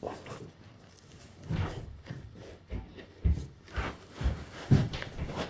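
A laceless New Balance Tekela V4 Pro football boot being tugged on over a sock: fabric rubbing and rustling from the knit collar, with a few soft thumps about three to five seconds in as the foot is worked into the boot.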